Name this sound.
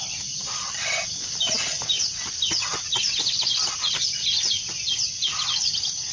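hoe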